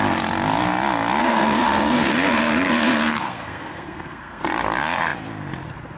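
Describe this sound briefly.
Kawasaki KX450F motocross bike's four-stroke single-cylinder engine being ridden hard, revving up and easing off in bursts, with the pitch wavering under the throttle.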